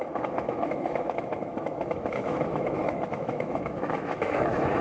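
Wheels rolling fast over a concrete sidewalk: a steady rough rumble with many small ticks.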